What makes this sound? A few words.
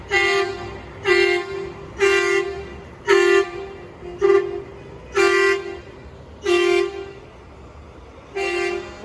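air horn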